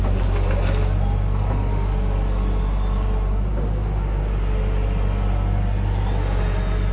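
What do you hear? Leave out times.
Hitachi hydraulic excavator's diesel engine running steadily as the boom swings and the bucket is lowered.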